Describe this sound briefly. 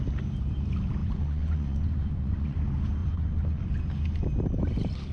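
Steady low hum and wind noise of a fishing kayak out on open water.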